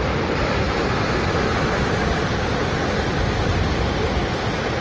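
Steady rush of ocean surf breaking on the beach, mixed with a low, uneven rumble of wind on the microphone.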